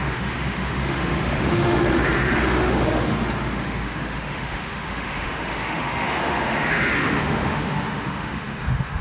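Road traffic: a few vehicles pass one after another, each swelling and fading, over a steady low wind rumble on the microphone.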